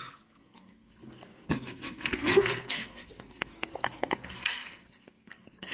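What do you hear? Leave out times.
Metal fork clinking and scraping on a ceramic plate in irregular bursts, with a few louder noisy rushes.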